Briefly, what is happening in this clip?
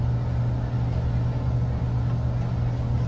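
Metal spoon stirring a thick powdered-sugar glaze in a plastic measuring cup, giving irregular light clicks and taps against the cup.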